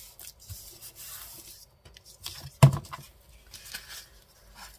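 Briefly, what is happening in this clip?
Paper being handled and rubbed on a craft table: soft scratchy rustling in patches, broken by a few sharp knocks.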